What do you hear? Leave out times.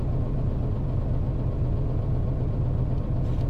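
Mitsubishi Fuso KL-MP35JM city bus's naturally aspirated 12.9-litre 6M70 inline-six diesel idling steadily, an even low rumble heard from inside the bus.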